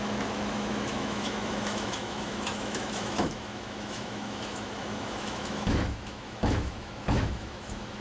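Three dull thumps with a few lighter knocks as a man braces inside a fiberglass boat hull and pushes against a dented panel to force it back into shape.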